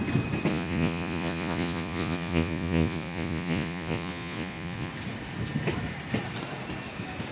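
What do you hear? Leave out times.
Z22500 double-deck electric train running in toward the platform: a low rumble with scattered clicks over the rail joints and a faint high whine.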